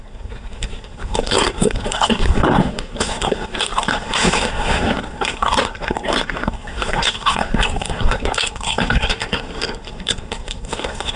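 A man chewing and biting into pan-fried dumplings close to the microphone: irregular short chewing clicks throughout.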